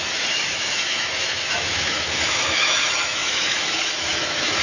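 Freight train hopper wagons rolling past, a steady grinding, rubbing noise of steel wheels on the rails with no break.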